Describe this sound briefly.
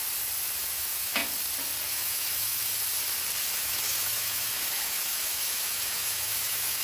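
Ground beef sizzling on a hot steel flat-top griddle as a metal spatula breaks it up and spreads it across the surface.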